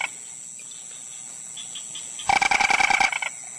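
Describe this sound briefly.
Double crested toad (Ingerophrynus biporcatus) calling.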